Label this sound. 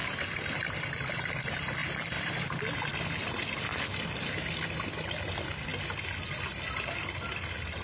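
spring water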